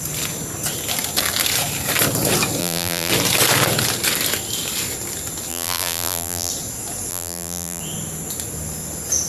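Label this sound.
rustling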